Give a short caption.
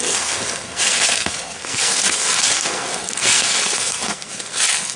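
Footsteps pushing through dry leaf litter and woody undergrowth.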